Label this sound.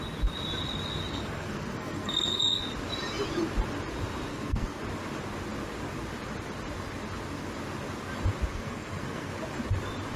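room tone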